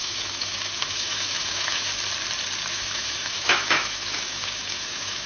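Freshly added chopped ginger, green chillies and mustard seeds sizzling steadily in hot sesame oil in a nonstick wok during tempering, with two sharp knocks close together a little under three and a half seconds in.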